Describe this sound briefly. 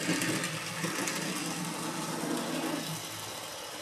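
OO9 narrow gauge model locomotive running on its track, its small electric motor whirring steadily.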